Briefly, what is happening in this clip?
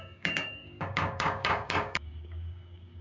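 Hammer striking a steel pin punch to drive the rivets out of a rusty cleaver's wooden handle.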